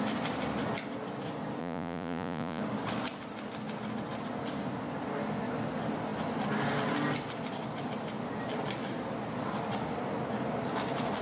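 Hacksaw cutting through a tough white plastic pipe with continuous back-and-forth strokes.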